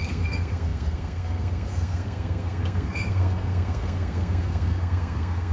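Shuttle bus running, heard from inside: a steady low engine and road rumble with a hiss over it. A few short high-pitched tones sound right at the start and once more about three seconds in.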